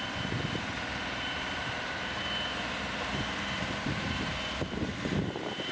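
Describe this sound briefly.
Construction-site machinery running steadily, with a constant hum and some thin high whining tones.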